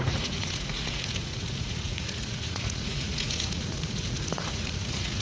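Grass fire burning through dry grass and undergrowth: a steady crackling hiss with a few sharp pops.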